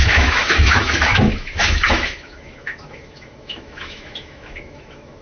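Bathwater splashing and sloshing in a tub in a run of uneven bursts, stopping about two seconds in; after that only faint small ticks.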